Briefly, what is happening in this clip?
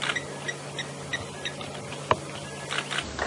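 African wild dog tearing and chewing at an antelope carcass.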